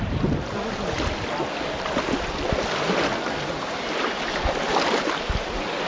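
Steady splashing and sloshing of water as many people wade and grope through a shallow muddy pond, with faint distant voices.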